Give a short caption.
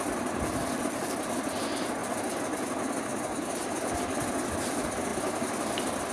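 Steady mechanical hum and rush of machine noise in a small room, even in level throughout.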